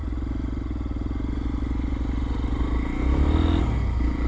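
Lifan KPX250's single-cylinder four-stroke engine running as the motorcycle pulls away and rides off. The engine note is steady, with a short dip about four seconds in before it picks up again.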